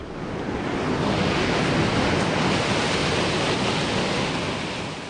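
Rushing glacial meltwater, a steady hiss of water that swells up over the first two seconds and fades away near the end.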